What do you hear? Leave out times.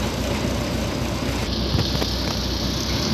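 Crawler bulldozer's diesel engine running with a steady, even hum as the machine moves slowly along a dirt road.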